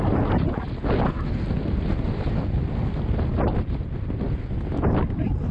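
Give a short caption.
Loud wind rushing and buffeting over the microphone of a camera carried on a horse moving fast on a riding track, the air noise swelling and dipping unevenly.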